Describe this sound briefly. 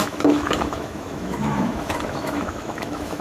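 Pot of bamboo-shoot curry simmering with a low bubbling, broken by a few sharp clicks and knocks as a metal ladle stirs in the aluminium pot.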